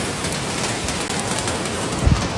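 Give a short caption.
Heavy rain pouring steadily onto a flooded street, an even hiss.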